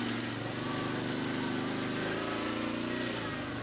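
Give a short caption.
ATV (quad bike) engine running steadily at idle.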